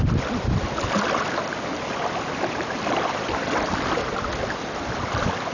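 Small lake waves lapping on a pebble shore, a steady fine wash, with wind buffeting the microphone during the first second. The sound cuts off abruptly near the end.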